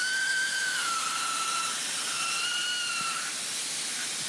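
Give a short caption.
Steady loud hiss of a hot-air PVC seam-welding machine blowing hot air as the red PVC panels of an inflatable boat are fed through its rollers.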